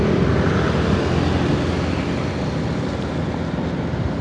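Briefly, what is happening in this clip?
Street traffic heard from a moving scooter: engines of passing scooters and cars over steady road noise.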